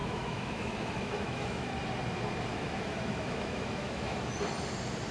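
Singapore MRT Circle Line train approaching the platform behind the glass screen doors: a steady rumble, with a high whine coming in near the end as it pulls into the station.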